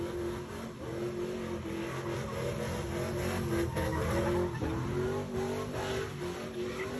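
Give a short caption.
Pickup truck engine held at high revs during a burnout, its pitch wavering up and down, with the rear tyres spinning and squealing on the pavement.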